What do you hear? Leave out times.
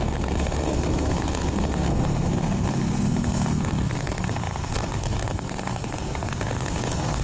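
Wind rushing over the microphone of a moving motorcycle, with the running engines of the motorcycles riding in the group underneath.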